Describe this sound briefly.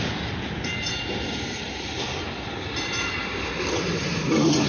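Dallas DART electric light rail train approaching and rolling past at close range.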